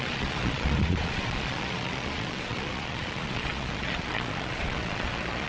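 Steady rustle of wind through garden foliage, with a couple of soft rustles about half a second in as granular blood, fish and bone fertiliser is tipped from a metal shovel around courgette plants.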